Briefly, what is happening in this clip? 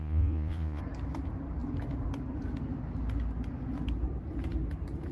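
Outdoor background noise: a steady low rumble with scattered light clicks and knocks.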